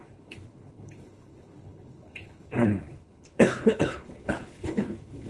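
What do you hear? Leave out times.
A person coughing.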